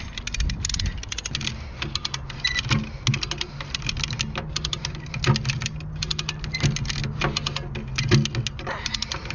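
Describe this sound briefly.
Hand come-along cable puller ratcheting: rapid runs of metallic clicks as its handle is pumped to winch in a snagged magnet-fishing line.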